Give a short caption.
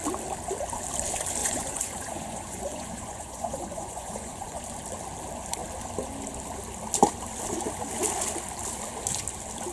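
Shallow stream running over stones, with a couple of sharp knocks.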